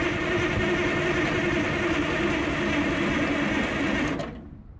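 Starter cranking a 1980 Michigan Clark 55B loader's Detroit Diesel two-stroke engine. It turns over steadily for about four and a half seconds without starting, then stops and winds down quickly. The battery is low, which the owner takes for the reason it won't start.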